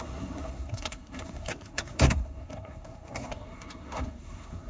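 Scattered plastic clicks and knocks as the climate-control panel of a 2012 Toyota Tundra is worked loose from the dash by hand, with the loudest knock about two seconds in.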